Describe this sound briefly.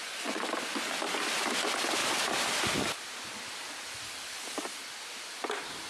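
Hand-work noises while closing up a scooter's battery compartment.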